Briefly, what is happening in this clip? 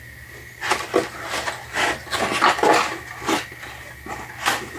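Hands handling small taped LED lamps and thin wires inside a wooden model roof: irregular rustling, light tapping and small clicks of wood, paper and tape, in clusters.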